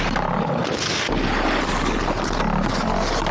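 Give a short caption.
Wind rushing and buffeting over the microphone of a camera carried by a snowboarder in motion, with a low rumble that drops out briefly a few times, mixed with the scrape of snowboards sliding over packed snow.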